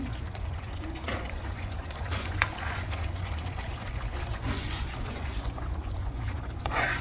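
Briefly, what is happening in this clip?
Metal spoon stirring and lifting spaghetti in a pot of hot cooking water: sloshing and splashing.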